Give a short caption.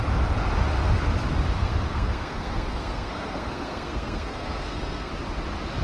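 Wind buffeting the microphone outdoors.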